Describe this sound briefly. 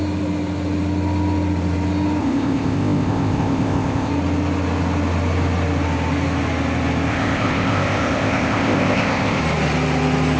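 Loaded Mercedes-Benz Actros 4043 6x6 logging truck's diesel engine running steadily, growing louder as the truck approaches and draws alongside.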